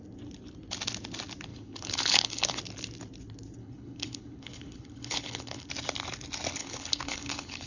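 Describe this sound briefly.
Wrappers of 1994 Upper Deck All-Time Heroes trading-card packs being torn open and crinkled in the hands, in a string of short rustles with brief pauses between them.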